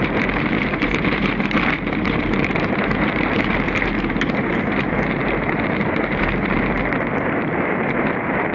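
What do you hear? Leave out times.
Mountain bike with knobby tyres rolling over a rough stony dirt trail: a steady rumble of tyres on gravel with wind buffeting the microphone, and constant small rattles and clicks from stones and the bike.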